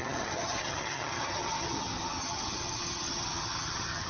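A faint, steady hiss with a low hum beneath it.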